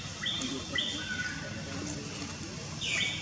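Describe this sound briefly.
An animal's short high-pitched calls.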